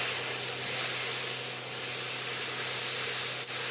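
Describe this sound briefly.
Plasma cutter gouging out the weld of a worn steel pintle hitch eye.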